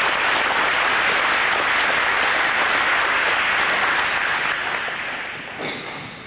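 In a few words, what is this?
applause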